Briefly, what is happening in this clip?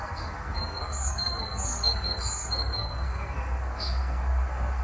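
Small songbirds chirping in short, high, quick phrases, over a steady background rush.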